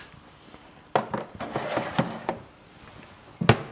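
A wire rack or tray with pieces of chicken being handled and set into a countertop food dryer: clattering and scraping about a second in, then one sharp knock just before the end.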